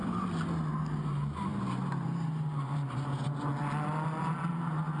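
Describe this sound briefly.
Suzuki Swift race cars' engines running hard down the straight.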